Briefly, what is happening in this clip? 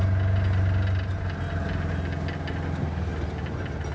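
Side-by-side utility vehicle's engine running as it drives over rough dirt.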